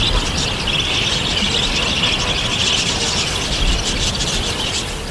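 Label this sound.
budgerigar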